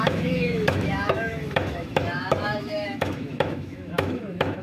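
Meat cleaver chopping raw chicken on a wooden log chopping block: a steady series of sharp chops, about two a second.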